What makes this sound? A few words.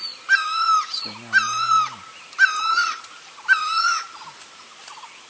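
bamboo flute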